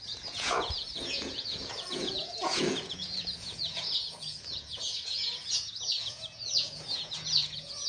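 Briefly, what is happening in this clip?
A brood of baby chicks peeping without pause in high, short, falling cheeps, with their mother hen clucking low a few times among them.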